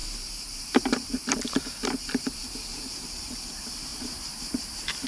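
Screwdriver clicking and scraping against the screws and plastic mounting base of an old Humminbird Fishfinder 565, being unscrewed, with a run of clicks and knocks between about a half and two and a half seconds in and a louder knock near the end. Insects shrill steadily throughout.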